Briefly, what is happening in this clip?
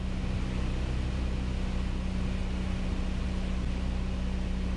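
Piper Cherokee PA-28-180's four-cylinder Lycoming engine and propeller running steadily in flight, heard inside the cabin as a constant low drone.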